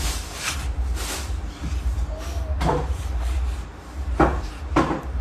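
A kitchen knife prying open a durian's woody, spiky husk, giving several sharp cracks and creaks as the shell is levered apart along its seams.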